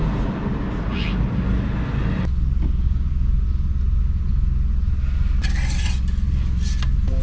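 Steady low rumble, with a brief scrape about five and a half seconds in as the engine-oil dipstick is drawn out of its tube and wiped with a rag.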